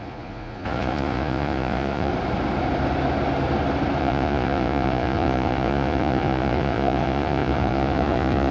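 BMW 520d (F10) cabin blower fan switched up to maximum about half a second in: steady rushing air with a droning, resonance-like hum, a "woo-ung" that gives an ear-pressure feeling. The mechanic attributes this to something inside the squirrel-cage fan, such as crumbled intake sponge filter or leaves, throwing it off balance.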